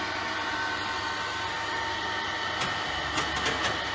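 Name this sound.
milling machine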